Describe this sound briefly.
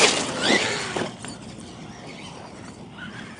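Radio-controlled monster truck's motors whining in three short throttle bursts, the pitch sweeping up and down with each one.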